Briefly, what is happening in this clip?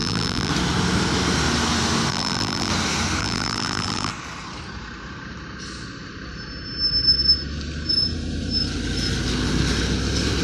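Traffic passing on a wet road, tyres hissing and truck engines running.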